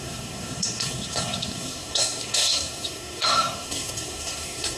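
Metal ladle clinking and scraping against an iron kadai as a lump of asafoetida fries in a little hot oil, with a faint sizzle. Several short knocks, the loudest about three and a half seconds in, ringing briefly.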